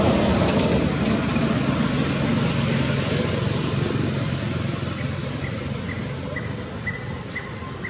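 A steady rumbling background noise that fades over the second half, with a faint high chirp repeated about twice a second near the end.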